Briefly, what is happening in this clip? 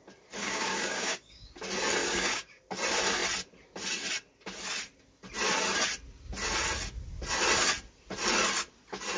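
A blade drawn along a wooden staff in repeated rasping strokes, stripping bark and shaving the wood.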